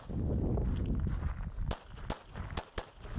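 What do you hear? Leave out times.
CZ 75 pistol fired in rapid strings, about twenty sharp shots often in quick pairs with short pauses between groups, over a low rumble.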